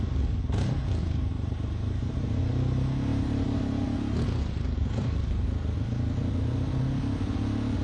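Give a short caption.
Honda Click scooter's single-cylinder four-stroke engine running through an aftermarket Akrapovic-branded slip-on muffler, the throttle blipped again and again so the exhaust note rises and falls in pitch.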